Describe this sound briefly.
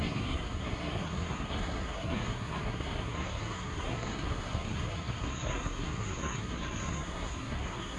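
Wind rushing over the microphone of a moving rider's camera, with steady low road rumble.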